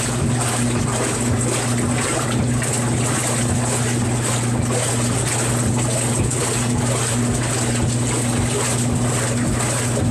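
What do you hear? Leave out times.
Maytag wringer washer running: a steady motor and gear-drive hum as its wringer rollers pull a wet towel through, with faint regular clicks over the hum.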